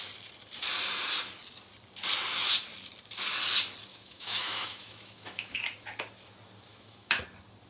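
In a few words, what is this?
aerosol can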